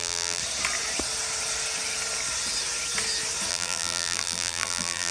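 Steady outdoor background hiss, with a few faint clicks and short faint tones.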